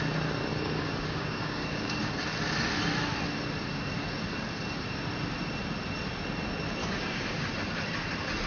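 Steady rumble of a distant engine, with a faint steady high whine above it.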